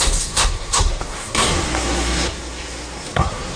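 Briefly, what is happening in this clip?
Chef's knife slicing aromatic vegetables and shallots on a cutting board: irregular knocks of the blade against the board in short runs, with brief pauses between runs.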